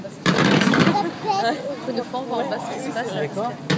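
A fireworks display, with a sudden cluster of shell bursts and crackling stars about half a second in and another dense cluster right at the end.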